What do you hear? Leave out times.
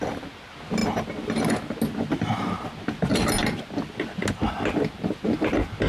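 Steel wire-rope cables of a BAL Accu-Slide room being pulled and tensioned by hand in their bracket.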